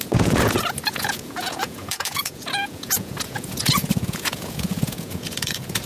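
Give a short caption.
Hands handling small tools and parts: irregular clicks, taps, scrapes and rustling.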